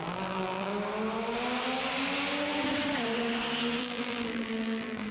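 An engine pulling hard, its pitch climbing steadily, then dropping sharply about three seconds in as at a gear change before it runs on steadily.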